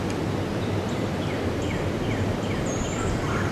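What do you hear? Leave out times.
Songbirds singing with many short high chirps and trills over a steady rushing background.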